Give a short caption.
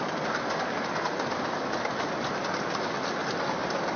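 Large-scale model train, a GWR steam locomotive hauling wagons and coaches, rolling steadily along its track: a continuous rolling rattle made up of many small wheel clicks.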